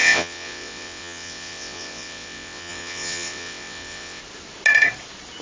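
Handling noise as a stainless steel tube is held and turned close to the microphone: a brief rubbing scuffle at the start, a faint one near the middle, and a sharp click with a short ring about four and a half seconds in.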